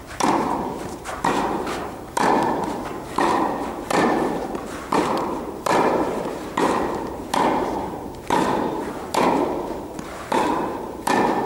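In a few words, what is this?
tennis racket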